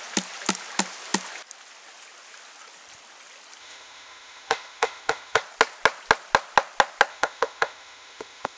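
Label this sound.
meat mallet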